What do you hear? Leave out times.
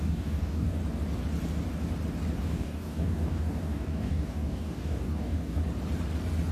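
Steady low engine rumble of a harbour ferry, heard on board.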